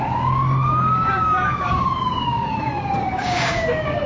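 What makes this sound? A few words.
siren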